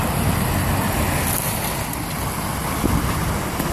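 A crowd of feral pigeons jostling and flapping their wings at close range, over a steady low rumble of street traffic and wind on the microphone.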